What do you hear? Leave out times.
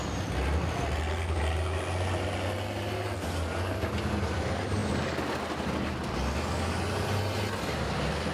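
Several school bus engines revving and running hard in a demolition derby, their pitch rising and falling, with occasional crunching metal impacts as the buses ram one another.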